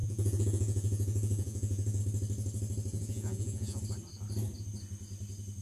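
Motorcycle engine running with a steady low drone and a rapid pulse; its level eases off a little about four seconds in.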